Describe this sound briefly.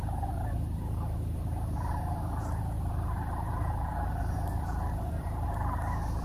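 A large migrating flock of sandhill cranes calling overhead: many overlapping rolling, trumpeting bugle calls in a steady chorus. A low background rumble runs underneath.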